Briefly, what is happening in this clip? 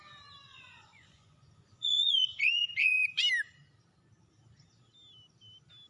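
Oriental magpie-robin singing.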